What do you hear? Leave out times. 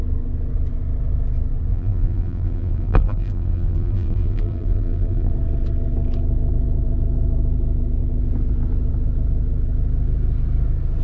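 Alfa Romeo Giulietta's 1.75 TBi turbocharged four-cylinder petrol engine revved while stationary.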